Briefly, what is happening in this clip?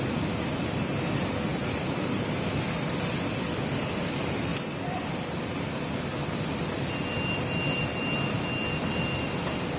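Cling film rewinding machine running steadily.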